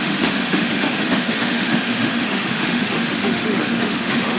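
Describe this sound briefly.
Freight cars rolling past close by: a steady rumble of steel wheels on rail, with the clickety-clack of wheels crossing rail joints.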